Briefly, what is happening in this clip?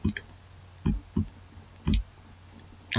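Computer mouse clicking: about seven short, sharp clicks at irregular intervals.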